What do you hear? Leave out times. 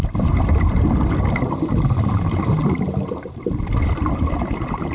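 Scuba diver breathing through a regulator underwater.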